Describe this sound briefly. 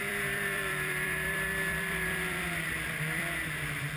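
Snowmobile engine running under way, its pitch rising and falling with the throttle.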